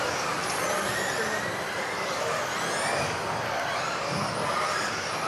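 Several electric 1:10 RC off-road buggies racing together: overlapping high motor whines rise and fall as the cars accelerate and brake, over a steady hiss.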